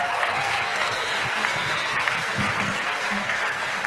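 A crowd applauding steadily, celebrating the rocket getting past maximum dynamic pressure.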